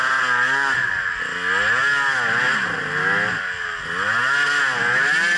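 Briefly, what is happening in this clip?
Dirt bike engine revving up and down over and over.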